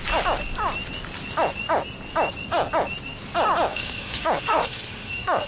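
American alligator hatchlings calling from the nest: about a dozen short, high chirps that each drop quickly in pitch, often coming in pairs. These are the hatching calls that summon the mother to dig them out.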